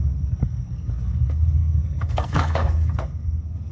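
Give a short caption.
Long wooden sticks knocking and rustling as they are handled and leaned together into a stick fort.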